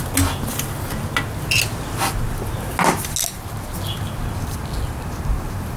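Light metal clicks and clinks as a pick tool pries the old thermostat out of the BMW 528i's thermostat housing. A sharper, louder clink comes about three seconds in, with another just after.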